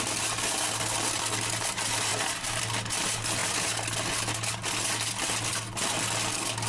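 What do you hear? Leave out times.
Aluminium foil crinkling and rustling as it is lifted, folded and pressed to roll up a meatloaf, with a few short pauses, over a steady low hum.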